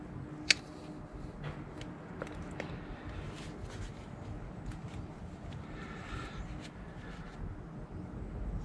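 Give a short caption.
Small metal parts and hand tools being handled: scattered sharp metallic clicks and clinks, with dull low bumps in between, as the oil filter cover comes off the engine and the filter is pulled out with pliers.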